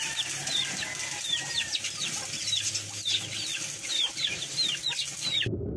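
Stick welder's arc crackling and hissing, with a chicken calling repeatedly over it in short falling chirps; the sound cuts off abruptly near the end.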